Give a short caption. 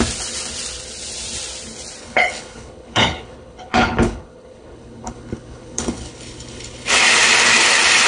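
Kitchen prep sounds: dishes and utensils clinking and knocking now and then.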